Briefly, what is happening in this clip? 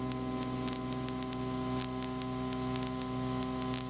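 Steady drone of a Cessna 152's four-cylinder Lycoming engine and propeller, heard through the cockpit intercom recording as a constant hum with a thin high whine and a hiss of static over it.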